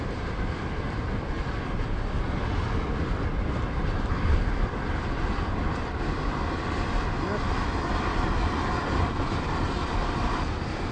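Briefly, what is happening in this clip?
Car driving at speed on a road: a steady rush of tyre, road and wind noise over a low engine hum.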